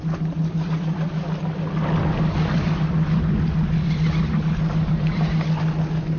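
Steady low hum of a boat engine under wind and water noise, with a hooked speckled trout splashing at the surface as it pulls drag; the wash swells in the middle.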